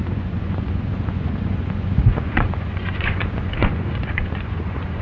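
A few scattered clicks and taps of playing cards and glasses on a table, over the steady hum and hiss of an old 1930s film soundtrack.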